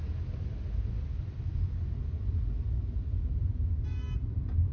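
Steady low rumble of a car driving on the highway, heard from inside the cabin. A short horn toot sounds about four seconds in.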